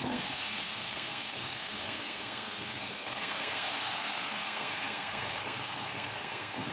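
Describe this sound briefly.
Food frying in oil in a non-stick pan: a steady sizzle, with a few sharp knocks and a short rattling scrape of a silicone spatula against the pan as it is stirred.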